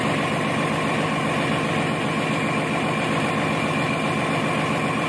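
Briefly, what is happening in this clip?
Yanmar diesel generator engine running steadily, a loud, even engine sound that holds without change.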